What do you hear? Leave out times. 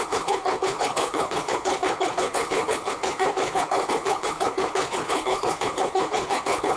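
Brother SE600 embroidery machine stitching a design: the needle running steadily with rapid, even strokes.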